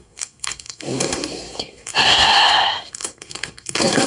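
A foil trading-card booster pack torn open by hand, its wrapper crinkling in several short bursts, the longest and loudest about two seconds in.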